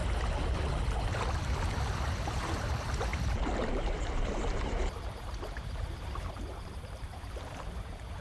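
Rushing water of a shallow, rocky river running over stones in rapids, a steady hiss and splash, dropping to a quieter hush a little over halfway through.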